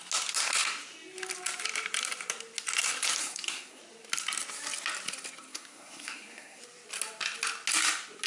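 A plastic toy barn and its packaging being handled and opened: scattered sharp plastic clicks, rattles and crinkles, the loudest about seven and a half seconds in.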